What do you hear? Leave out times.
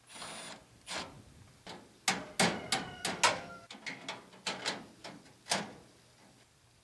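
Sharp metal taps in clusters.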